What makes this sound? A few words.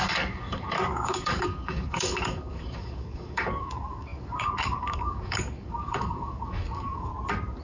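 hand tools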